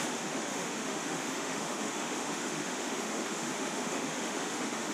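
Mountain creek water rushing steadily over rocks in a shallow riffle.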